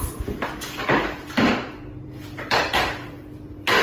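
Wooden base of a Mont Marte tilting studio easel, with its four casters attached, being turned over and set down on a timber floor: a series of knocks and bumps, the loudest about one and a half seconds in and another just before the end.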